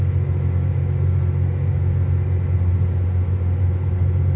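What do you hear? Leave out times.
A John Deere tractor's diesel engine running steadily, heard from inside its cab, with a combine working alongside.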